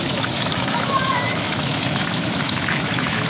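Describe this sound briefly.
Hot oil sizzling steadily in a large iron karahi as pieces of meat deep-fry.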